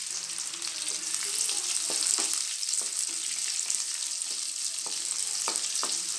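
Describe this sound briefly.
Shallots, garlic cloves and curry leaves sizzling steadily in hot oil in a steel kadai, with a spatula scraping and knocking against the pan now and then as they are stirred.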